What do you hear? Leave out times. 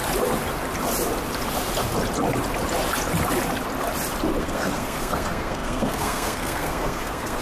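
River water heard from underwater: a muffled, steady wash with many faint scattered clicks and ticks.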